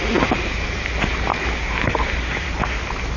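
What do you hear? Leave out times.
Footsteps on a stony dirt track, walking uphill.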